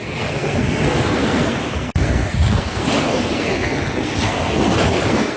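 Wind buffeting the microphone: a steady rushing noise with a low, uneven rumble, briefly cut out a little after two seconds in.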